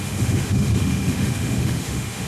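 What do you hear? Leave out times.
Cardboard boxes and packaging being handled and shifted, with scattered light clicks and crinkles over a steady hiss.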